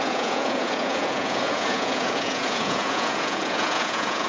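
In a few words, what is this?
roller coaster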